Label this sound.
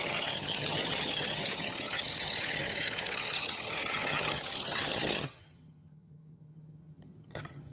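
pneumatic stapler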